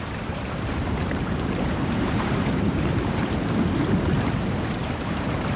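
Steady low rumble of wind and water noise, with no distinct events.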